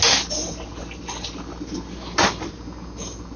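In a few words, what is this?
kitchen items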